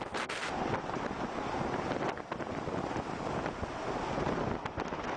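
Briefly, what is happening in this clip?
Storm-force wind blowing hard across the microphone aboard a large tanker in heavy seas, a dense, steady rushing noise mixed with the wash of breaking waves and spray.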